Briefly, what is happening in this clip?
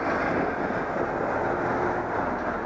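Motorcycle riding slowly in traffic: air rushing over the camera microphone, with the bike's engine running underneath.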